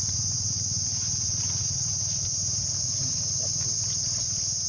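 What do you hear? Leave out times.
Steady high-pitched insect drone over a constant low rumble like a running engine, with a few faint clicks.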